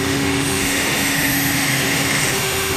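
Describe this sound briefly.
Pump of a guided bend-test machine running steadily, a loud hum and hiss, as its ram bends a welded pipe test coupon into the die.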